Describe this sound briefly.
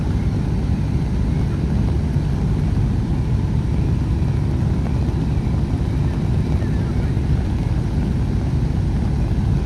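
A fire truck's diesel engine running steadily at a constant speed, a loud, even drone, with heavy rain falling.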